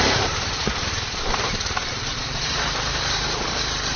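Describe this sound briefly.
Quad bike (ATV) engine running under way on a dirt track.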